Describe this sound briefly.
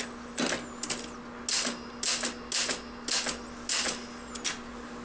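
1950 Remington SuperWriter manual typewriter being typed on.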